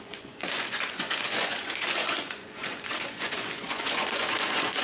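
Close crinkling and rustling in irregular spells, with brief lulls about half a second in and near the three-second mark.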